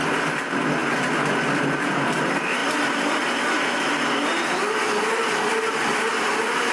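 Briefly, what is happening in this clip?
Blendtec Total Blender's 3-horsepower direct-drive motor running its pre-programmed whole juice cycle, blending carrots and ice with water into juice.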